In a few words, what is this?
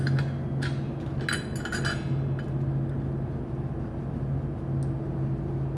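regulator fitting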